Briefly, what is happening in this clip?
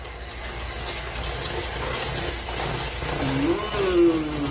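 Handheld electric mixer running steadily, beating thick batter in a bowl.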